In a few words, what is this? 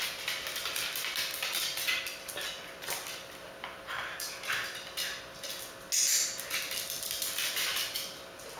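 dog clicker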